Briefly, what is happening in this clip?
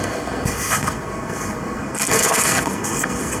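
Cardboard shoebox lid being lifted off and the tissue paper and printed card inside handled.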